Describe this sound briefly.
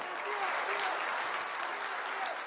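Crowd applauding.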